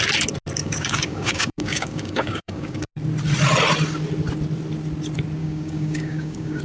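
Packaging being handled by gloved hands: a quick run of soft crackles and clicks from tissue paper and a gift box. After a cut comes a steady low hum, a brief rustle about three and a half seconds in, then faint light handling sounds.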